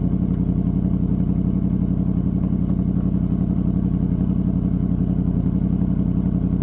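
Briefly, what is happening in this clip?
2006 Honda VFR800 Interceptor's V4 engine running through a Two Brothers Racing exhaust, holding a steady, even note with no revving.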